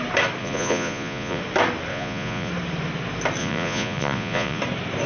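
Metal spoon stirring and scraping in a saucepan of melting sugar, with a few sharp knocks of the spoon against the pan, the loudest about two seconds in.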